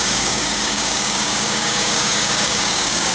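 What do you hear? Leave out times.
Jackhammer running continuously and loudly, a dense rapid hammering over a steady low hum.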